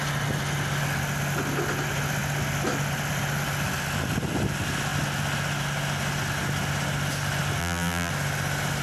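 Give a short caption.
Large diesel engine idling steadily, an unchanging low hum.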